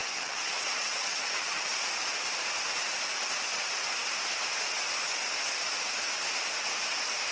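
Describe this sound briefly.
Heavy rain pouring down in a steady, unbroken hiss.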